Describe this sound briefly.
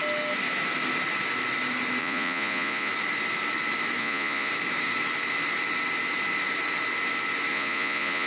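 A fire engine's pump running steadily to supply the firefighters' hoses: a constant engine drone with a steady high whine.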